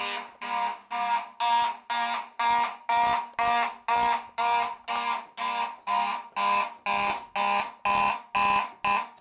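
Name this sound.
fire alarm horn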